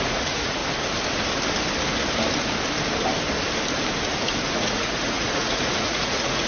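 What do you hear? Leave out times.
Heavy rain falling steadily: a dense, even hiss with scattered sharp ticks of individual drops.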